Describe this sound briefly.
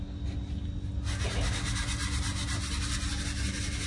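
Sesame seeds being sprinkled over a bowl of stir-fried chicken and vegetables.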